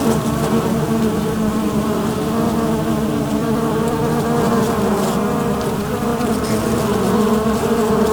appelboom: bees under a pear tree - KODAMA document
Bees recorded under a pear tree, by Hitoshi Kojo, during the KODAMA residency - September 2009
france, 6 September 2009